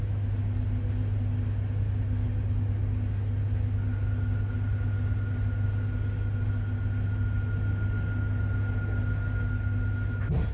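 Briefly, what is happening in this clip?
Cabin noise of a Bombardier Régio2N electric multiple unit under way: a steady low rumble and hum.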